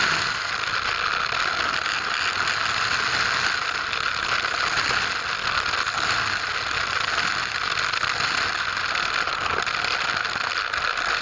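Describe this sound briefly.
K'NEX roller coaster train rattling steadily along its plastic track, heard from a camera riding on the front car.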